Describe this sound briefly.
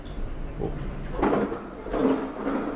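Lift arriving and its doors sliding open.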